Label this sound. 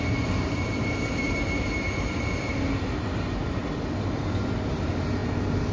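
machine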